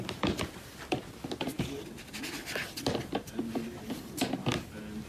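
Siamese kitten's claws and nose scratching, tapping and clicking at the lid of a plastic storage box in quick irregular bursts, with faint low growling in between as he works to prise it open.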